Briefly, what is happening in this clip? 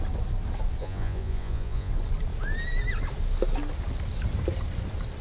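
Horses moving.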